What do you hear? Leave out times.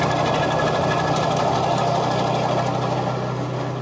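Gasoline engine of an ARPAL wood chipper running steadily.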